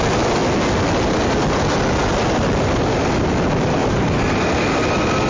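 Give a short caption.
Steady rush of wind over the microphone of a moving scooter, with the scooter's engine running underneath and a few faint tones that drift slightly in pitch.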